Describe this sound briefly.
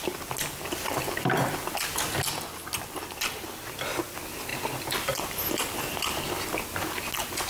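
Close-miked eating: chewing and biting into braised dried pollack and crunchy bean sprouts.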